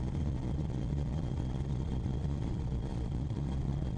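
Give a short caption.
Aircraft cabin noise in flight: the engines and airflow make a loud, steady, low drone heard from inside the cabin, with faint whines that drift slowly in pitch.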